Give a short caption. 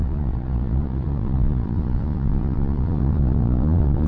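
Cabin sound of a 2023 Hyundai Tucson N Line's 2.5-litre four-cylinder engine pulling away in sport mode. Engine and road noise grow gradually louder as the SUV picks up speed.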